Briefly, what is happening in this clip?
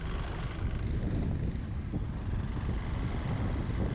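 Wind buffeting the microphone in a steady, heavy rush, with a gusty low rumble and no clear engine note.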